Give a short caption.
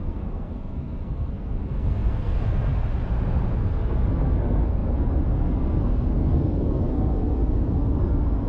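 A car driving through city streets: steady low road and engine rumble with tyre noise.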